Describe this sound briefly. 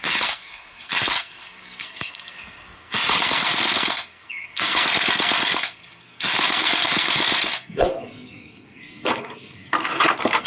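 Kalashnikov-pattern (AK) rifle gunfire.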